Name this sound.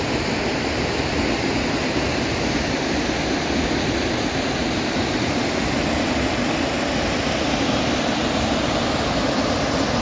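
running water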